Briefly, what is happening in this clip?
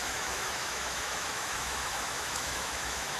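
Steady hum of city road traffic, an even noise with no single sound standing out.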